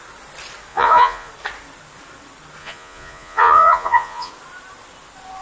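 Brown laying hens calling: two short, loud squawks, one about a second in and a longer one at about three and a half seconds, over faint background clucking.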